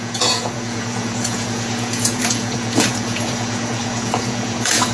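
A ladle knocking against the side of a stainless steel stockpot while stirring soup: a few scattered clicks, with the loudest knocks near the end. Under them runs a steady low hum.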